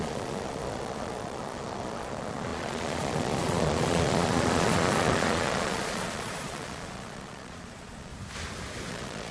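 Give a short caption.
Surf.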